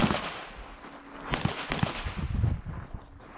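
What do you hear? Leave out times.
Competition pistol fired in fast strings of shots, double taps and short volleys separated by brief pauses.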